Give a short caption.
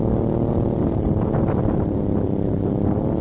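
Small 3D-printed two-bladed wind turbine spinning in strong gusty wind.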